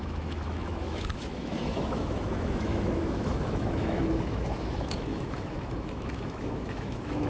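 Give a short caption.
Wind on the microphone with water washing against shoreline rocks: a steady, even noise, heaviest in the low range.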